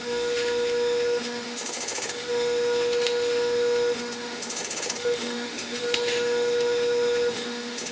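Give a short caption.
An electric chainsaw-chain grinder running while its wheel grinds chain teeth in short scraping bursts, with a steady motor tone between them.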